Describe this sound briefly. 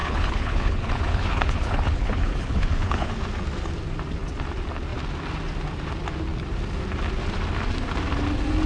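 Tyres of a 2009 Nissan Altima Hybrid rolling over a leaf-strewn dirt and gravel track: a steady crunching hiss with scattered sharp ticks of small stones, and a heavy low rumble.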